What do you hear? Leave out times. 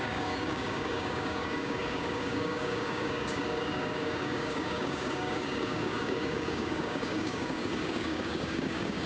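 Amtrak passenger train's last cars rolling past with loud wheel-and-rail noise and a steady ringing pitch.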